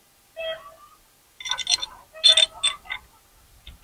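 Light metal clinks and rattles of a steel gate hinge being fitted by hand onto a metal tube gate: a few scattered, faint ringing taps, most of them bunched about two to three seconds in.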